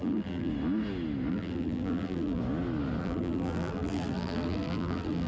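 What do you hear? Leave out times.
Motocross bike engine running under way.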